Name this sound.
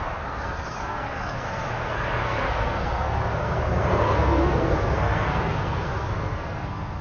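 vehicle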